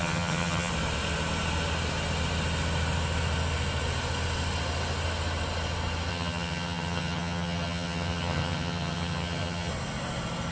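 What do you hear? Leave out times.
Aircraft pushback tug's diesel engine running steadily at low revs, with a steady high whine above it.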